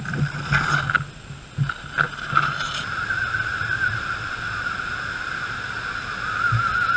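Radio-controlled rock crawler's electric motor and geared drivetrain whining steadily as it crawls, the pitch wavering slightly with the throttle. A few knocks and scrapes of the tyres and chassis against roots and rock come in the first few seconds.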